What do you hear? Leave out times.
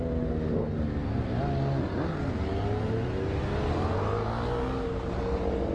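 Motorcycle engine heard from on board.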